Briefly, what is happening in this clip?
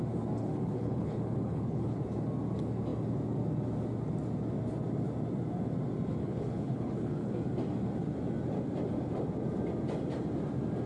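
Moka Railway diesel railcar heard from inside the cabin while under way: a steady, loud engine drone and wheel-on-rail rumble, broken by a few sharp clicks of the wheels over rail joints.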